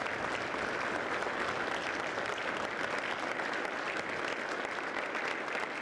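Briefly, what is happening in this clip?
Large indoor audience applauding steadily.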